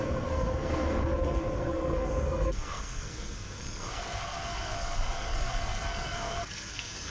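Steady low room hum with faint steady tones for about three seconds, then, after a cut, water running from a washbasin tap over hands, its hiss strongest from about six and a half seconds in.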